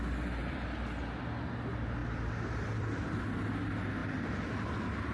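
A motor vehicle's engine running close by over steady traffic noise; its low hum rises in pitch about a second in.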